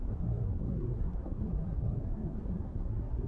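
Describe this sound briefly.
Steady, deep rumbling noise with no distinct notes or rhythm: a background rumble bed under subliminal audio.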